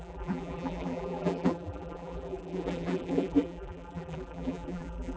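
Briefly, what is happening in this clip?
Odakyu electric train running, heard from inside the driver's cab.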